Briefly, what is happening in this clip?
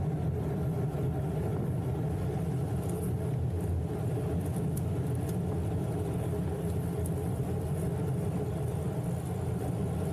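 Steady low rumble of wind on the microphone of a bicycle-mounted camera, mixed with tyre road noise as the road bike rides along.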